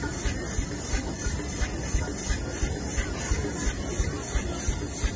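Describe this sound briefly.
Steam traction engine running under belt load, its exhaust beating in a steady, quick rhythm with a hiss of steam.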